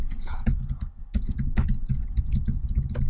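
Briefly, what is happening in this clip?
Typing on a laptop keyboard.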